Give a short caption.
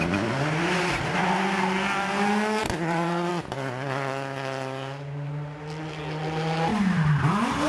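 Rally car engines at full stage pace, revving high and dropping repeatedly through gear changes and lift-offs, in a series of separate passes.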